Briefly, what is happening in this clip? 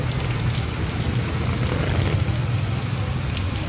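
Heavy downpour on a paved street: a steady hiss of rain hitting wet pavement and standing water.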